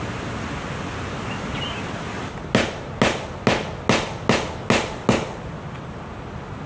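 A quick run of seven sharp knocks, a little under half a second apart, starting about two and a half seconds in: blows of a tool on wood. A steady hiss runs under the first part and stops as the knocks begin.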